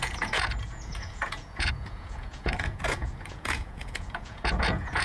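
Duct tape being pulled and peeled off a silicone-coated speargun grip: a string of short, irregular rips and crackles.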